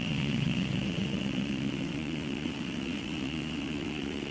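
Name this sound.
engine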